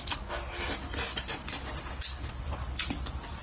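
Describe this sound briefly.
Close-miked eating sounds: a steady patter of wet clicks and smacks from chewing and biting braised meat.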